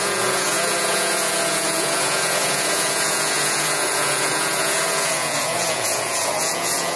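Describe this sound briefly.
Several two-stroke chainsaws running at once, their engines revving up and down as they carve into wood.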